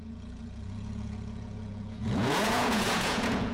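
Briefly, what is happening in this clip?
Lamborghini Huracán LP610-4's 5.2-litre V10 breathing through an Akrapovič titanium exhaust, revved in short blips from idle. Each rev rises and falls quickly. There are four blips in Strada mode.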